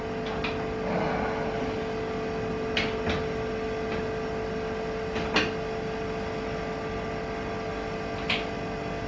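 Front-loading washing machine giving a steady electrical hum, with a few light, sharp clicks as its dial and buttons are worked.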